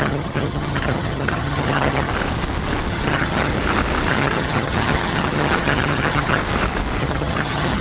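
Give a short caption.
Steady wind buffeting the microphone of a powered paraglider in flight, with the paramotor's engine running steadily underneath.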